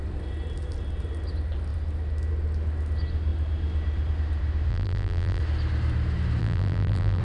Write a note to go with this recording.
At the park entrance of the Museum in the morning time. The sound of a water sprinkler and cars passing by on the street nearby. soundmap d - social ambiences and topographic field recordings